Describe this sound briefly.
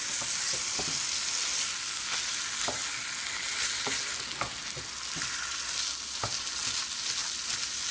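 Minced chicken frying in oil in a pan with a steady sizzle, while a wooden spatula stirs it, knocking and scraping against the pan now and then.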